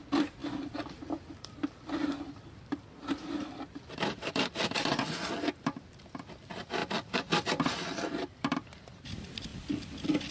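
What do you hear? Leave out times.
A knife cutting onions on a metal plate: a string of separate sharp taps and clicks.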